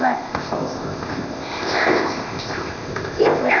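Indistinct voices on stage over a steady low hum, with a short rising vocal sound near the end.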